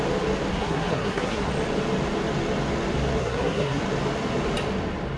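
Mondial A-08 electric fan heater running: a steady rush of air with a low hum. About four and a half seconds in, a sharp click comes as its control knob is turned, and the running noise then drops somewhat.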